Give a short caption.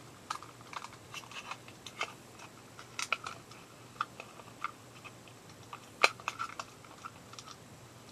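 Irregular small clicks and taps of a small screwdriver and tiny metal screws being worked while starting the mounting screws of a replacement motor in an EEW Nano electric spinning wheel.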